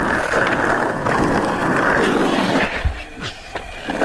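Skateboard wheels rolling over rough asphalt close by, a dense steady grinding rumble that stops about three seconds in with a low knock, followed by a few light clicks.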